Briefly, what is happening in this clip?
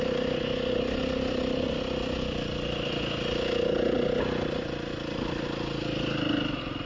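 Off-road vehicle's engine running under way on a dirt trail, its revs rising and falling repeatedly with throttle and gear changes.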